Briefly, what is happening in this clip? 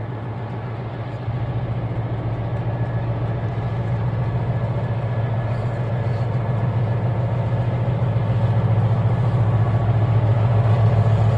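Diesel switcher locomotives hauling a freight train past at low speed.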